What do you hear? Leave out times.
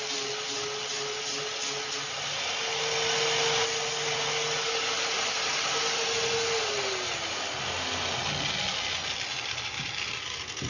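Angle grinder with a sanding disc grinding down a fiberglass repair on a golf cart's front panel: a steady motor whine under a rasping hiss.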